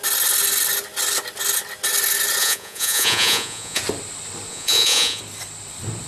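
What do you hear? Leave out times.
Sanding block rubbed back and forth over the edge of a thin aluminium nameplate, knocking off the burrs.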